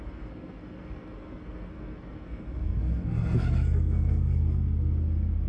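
Pet fox giving a low, steady rumbling growl while play-attacking and mouthing a hand, starting about two and a half seconds in after faint room noise.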